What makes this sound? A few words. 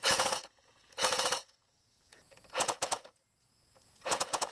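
airsoft gun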